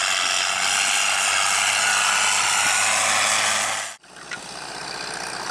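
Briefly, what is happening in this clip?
Diesel tractor engines working in the field, heard in several short clips one after another: a New Holland pulling a harrow, a red tractor towing a slurry tanker, and a New Holland towing a slurry tanker.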